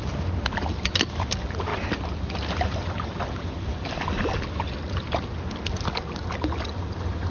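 Flowing river water with a steady low rumble, broken by many small scattered clicks and splashes.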